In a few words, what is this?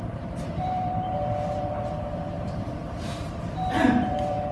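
background noise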